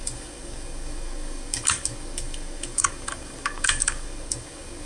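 A few single clicks of a computer mouse, spaced about a second apart, over a faint steady electrical hum.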